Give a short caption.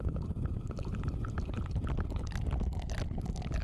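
ASMR 'helicopter' trigger: a close microphone rubbed and swirled by hand, giving a loud, continuous low rumbling whoosh with scratchy scraping over it.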